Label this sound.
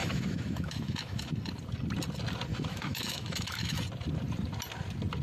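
wind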